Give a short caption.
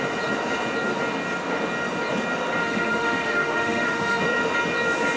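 Amtrak Pacific Surfliner passenger train rolling through a grade crossing.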